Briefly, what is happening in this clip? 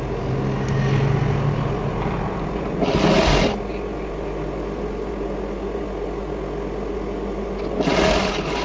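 Industrial sewing machine running: a steady motor hum, with a few short louder spells as it stitches and the fabric is pulled through.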